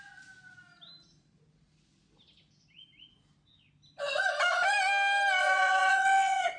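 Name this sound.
rooster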